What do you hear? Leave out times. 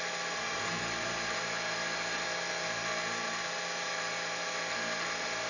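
Syil X3 CNC mill's spindle running a 3 mm carbide end mill through aluminium bar, a steady whine with the cutting noise of the tool as it pocket-mills a hex hole under cutting fluid.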